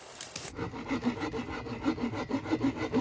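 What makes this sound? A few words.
hand saw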